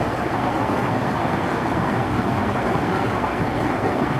In Farmland, Water sound
Zoom H2n MS +XY